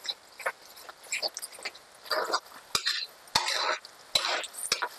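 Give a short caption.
Chopped onions and a spoonful of paste sizzling in hot oil in a hammered metal kadai, while a metal spatula stirs and scrapes against the pan with frequent clinks.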